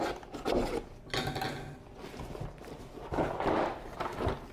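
A cardboard jigsaw puzzle box being opened and handled: a sharp knock a little under a second in, then scraping and rustling of the cardboard box and its lid, with a longer spell of it about three and a half seconds in.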